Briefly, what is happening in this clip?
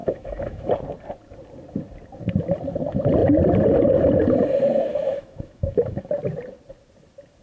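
A diver's breathing regulator heard underwater.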